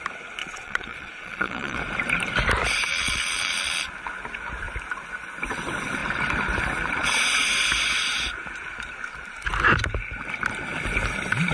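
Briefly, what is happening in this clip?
Scuba diver breathing underwater through a regulator.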